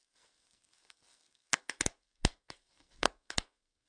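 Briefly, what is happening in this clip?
Bubble wrap being popped.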